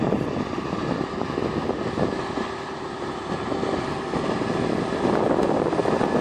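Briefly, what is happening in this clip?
Fendt 927 Vario tractor's six-cylinder diesel engine running under load as it drives past pulling a Zunhammer slurry tanker, loud as it comes close and fading as it moves away.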